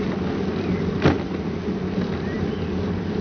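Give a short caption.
Steady rumble of wind buffeting the microphone and tyres rolling while riding a bicycle.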